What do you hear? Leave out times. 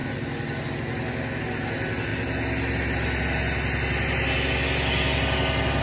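Diesel engine of a boom-crane truck running steadily at a low, even speed.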